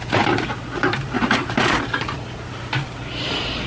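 Light household handling noise: a string of small clicks and knocks over a low steady hum, with a soft hiss in the last second or so.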